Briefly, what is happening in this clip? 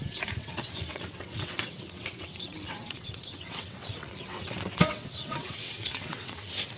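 Hollow concrete blocks knocking and scraping as they are handled and stacked, with a few sharp knocks, and faint animal calls in the background.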